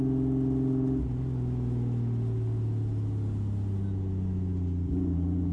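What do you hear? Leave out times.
Toyota Soarer's turbocharged 2JZ straight-six engine running under way at moderate revs, its pitch falling and climbing gradually with the throttle.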